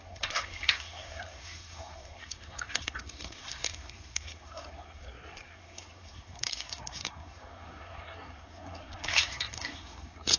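Hands working through a wet cast net on grass, making soft rustles and scattered small clicks, with a sharper click near the end. A steady low hum runs underneath.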